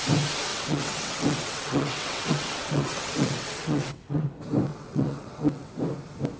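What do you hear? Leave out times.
Steam locomotive pulling away.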